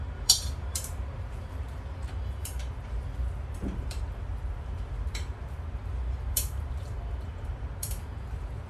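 Long chopsticks clicking together and tapping a ceramic bowl as noodles and toppings are arranged in it: sharp, irregular clicks about every second or two, over a steady low rumble.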